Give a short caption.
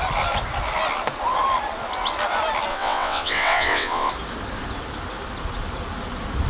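A flock of greater flamingos calling with overlapping, goose-like honks.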